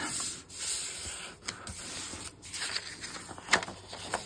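Hands smoothing and handling sheets of paper on a cutting mat: paper rubbing and rustling, with a few sharp crackles near the end.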